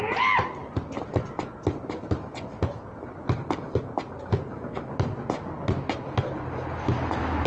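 Football being juggled with the feet and knees: a run of dull, sharp thuds as the ball is struck, roughly two touches a second at an uneven pace.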